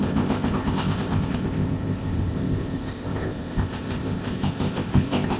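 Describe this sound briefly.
Passenger coach running along the track, its wheels rumbling and rattling on the rails, heard from an open carriage window with the rush of the moving air.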